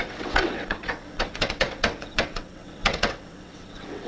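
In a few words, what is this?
footsteps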